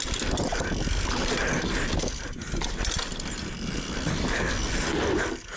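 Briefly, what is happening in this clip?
Dirt jump bike ridden over packed dirt: tyres rumbling, the rear hub ratcheting as it coasts, and sharp knocks and rattles from the bike, with a steady rush of riding noise on the handlebar-mounted camera.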